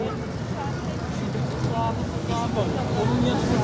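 Steady low rumble of street traffic and wind, with a few scattered voices from the crowd.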